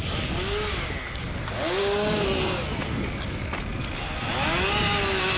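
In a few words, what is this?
chainsaw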